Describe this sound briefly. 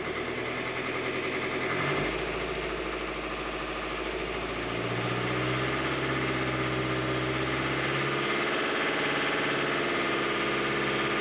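Volkswagen BEW 1.9 TDI four-cylinder turbodiesel running steadily.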